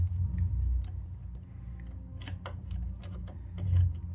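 Irregular small metallic clicks and ticks of a hex key turning in the scooter's steering-column clamp screws as they are snugged down, over a low steady hum.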